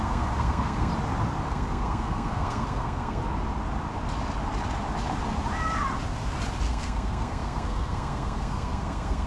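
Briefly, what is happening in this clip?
Urban traffic on a wet road.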